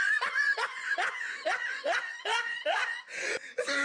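Loud laughter in a regular run of short, high bursts, each rising in pitch, about two a second.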